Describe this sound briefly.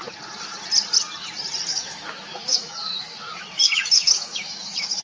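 Wild birds chirping and calling in a busy chorus of short, high notes and quick trills.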